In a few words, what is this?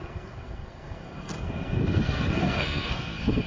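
dirt bike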